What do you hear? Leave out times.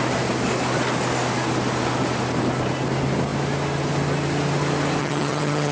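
Volvo Penta 4.3 GXi V6 sterndrive engine running the boat under way, over a steady rush of water and wind.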